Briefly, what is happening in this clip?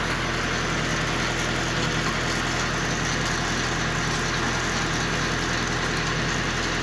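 Tractor engine running steadily with the PTO engaged, driving a shaft and belt that spin a steel winch drum. It makes a constant hum that does not change in speed.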